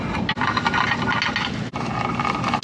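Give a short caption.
Steel hand tools clicking and clinking against bolts and metal as a flywheel and clutch pressure plate are bolted onto an engine block.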